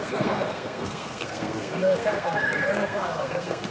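Several voices talking and calling out at once, overlapping and mostly indistinct, from coaches and spectators around a grappling mat.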